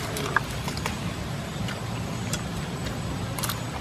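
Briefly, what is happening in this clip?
Irregular wet clicks and smacks of grilled pig meat being torn by hand and chewed, over steady low background noise.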